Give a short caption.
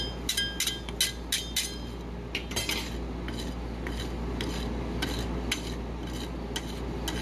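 Metal spatula scraping and tapping on a stainless-steel ice-roll cold plate.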